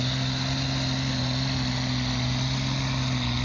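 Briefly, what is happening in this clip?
Diesel tractor engine held at full throttle under heavy load as it drags a tractor-pulling sled.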